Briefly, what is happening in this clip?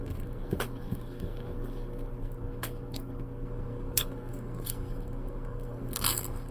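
A person biting and chewing fried lumpia (spring rolls) close to the microphone.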